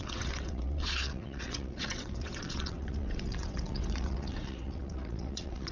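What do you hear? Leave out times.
Chopsticks mixing saucy cold noodles in a paper bowl.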